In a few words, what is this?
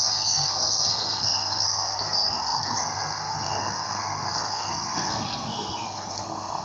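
bird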